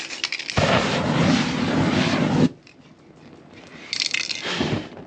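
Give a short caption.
Aerosol spray-paint can hissing.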